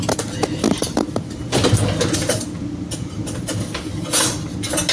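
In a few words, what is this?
food processor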